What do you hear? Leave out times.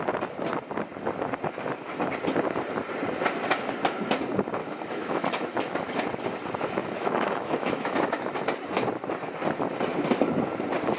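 Passenger coaches running along at speed, heard from a carriage window: a steady rumble of wheels on rail with frequent sharp clicks of wheels clattering over the rail joints.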